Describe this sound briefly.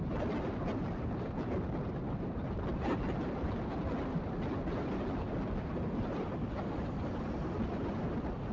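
Steady wind rush on the microphone and low road rumble from a riding motorcycle, with no break or change.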